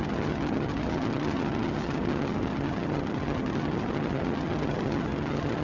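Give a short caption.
Dirt bike engine running steadily while the bike cruises along the road, heard from the rider's own machine, with wind and road noise mixed in.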